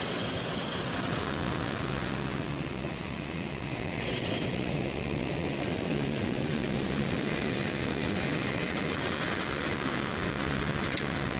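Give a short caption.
Big-game fishing reel's drag and ratchet giving line in several short bursts of high-pitched whine as a hooked shark pulls against it, over a steady wash of surf.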